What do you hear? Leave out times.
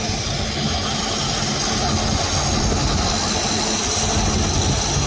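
GE 44-ton diesel-electric locomotive idling, a steady low engine hum that swells and eases slightly.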